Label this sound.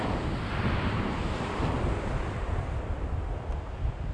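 ocean waves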